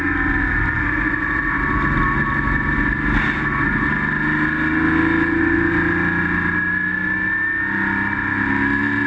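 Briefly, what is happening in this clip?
Spec Boxster race car's flat-six engine heard from inside the cockpit, under load at racing speed, its pitch rising and falling through gear changes and corners.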